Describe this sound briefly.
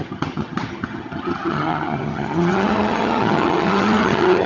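Rally cars at full stage speed, starting with a Skoda Fabia Rally2: engines revving hard, pitch climbing and dropping with each gear change.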